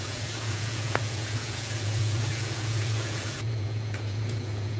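Steady hiss and low hum from a gas stove burner heating an empty karahi, with one small tick about a second in. The hiss thins out a little past halfway.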